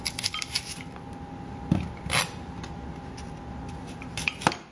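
Chef's knife cutting the cores out of apple quarters on a cutting board: scattered light knocks and scrapes of the blade on the board, with a louder knock about two seconds in and more near the end. A faint steady whine runs underneath.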